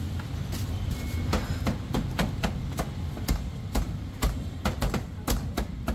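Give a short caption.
A knife chopping on a cutting board.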